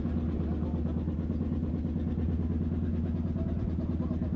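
An engine idling steadily close by: a low, even hum with a fast regular pulse.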